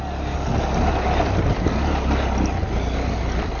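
Motorcycle engine pulling away and running under throttle over a rough, stony dirt trail. It grows louder over the first second and then holds steady.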